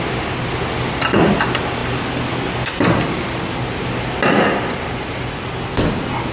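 Vinyl electrical tape being pulled off its roll and wrapped around a wire splice: four short sounds about a second and a half apart, each trailing off briefly.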